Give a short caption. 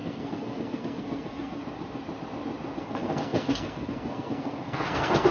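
ICF passenger coach of the Garib Rath Express running on the track: a steady rumble with wind noise and wheels clacking over rail joints.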